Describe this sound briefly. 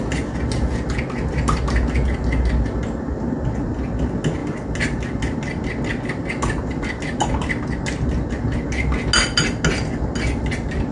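A utensil stirring fast in a small bowl of cornstarch slurry to work out the lumps, with a rapid run of light clinks and scrapes against the bowl and a few louder knocks.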